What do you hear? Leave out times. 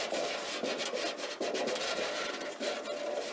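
Hands rubbing and pressing freshly glued carpet against the inside wall of a steel gun cabinet: a dry, rasping rub.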